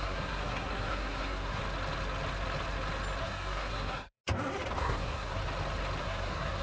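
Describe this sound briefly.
Truck engine idling steadily at an even pitch.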